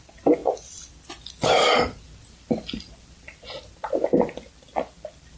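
A man swallowing a shot of liquor, then a short hissing breath about one and a half seconds in, followed by quiet gulps as he drinks a soda chaser from a glass bottle.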